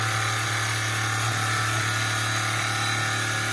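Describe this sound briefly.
Handi Quilter Fusion longarm quilting machine starting up and stitching steadily along a straight horizontal row.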